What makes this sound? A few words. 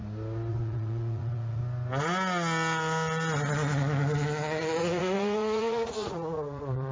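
rally car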